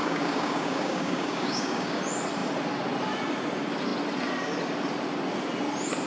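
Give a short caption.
Steady outdoor background hiss with a few short, high rising chirps scattered through it.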